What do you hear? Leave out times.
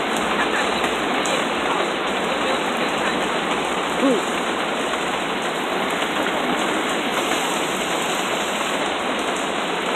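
Heavy rain pouring steadily onto a street and pavement, a continuous even hiss.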